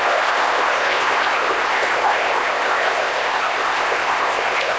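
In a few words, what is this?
ambient noise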